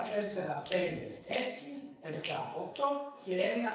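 A man's voice talking in short phrases, with light taps of shoes on the floor from the dancing.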